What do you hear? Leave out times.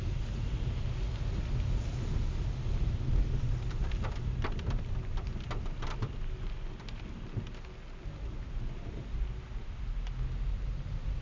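Steady deep rumble of a car driving on a rain-soaked road, heard from inside the cabin, with rain on the windshield.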